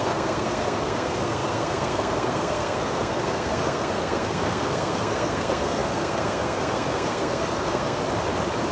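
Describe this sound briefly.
Creek water falling over rocks in a small cascade and rushing through a rocky channel: a steady, even rush of running water.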